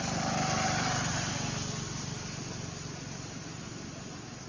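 A motor vehicle's engine passing by: a low, steady-pitched hum with hiss that swells to its loudest about a second in, then slowly fades away.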